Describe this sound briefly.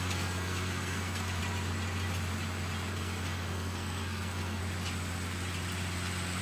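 Farmall 1066 tractor engine running steadily, pulling a rotary mower through grass, with no exhaust pipe fitted.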